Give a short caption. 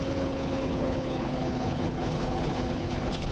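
Volvo B7TL double-decker bus on the move, heard from inside: the engine's cooling fan gives a loud hoover-like whine of several tones that slowly rises and falls with engine speed, over the rumble of the engine.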